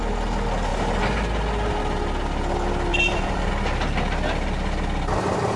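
Big truck's engine running with a steady low rumble. The deepest part of the rumble drops away suddenly about five seconds in.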